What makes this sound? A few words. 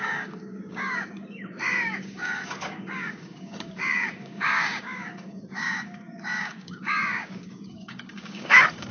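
crow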